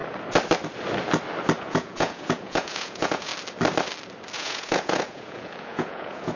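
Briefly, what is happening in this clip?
Street Fighter 93-shot consumer firework battery (cake) firing.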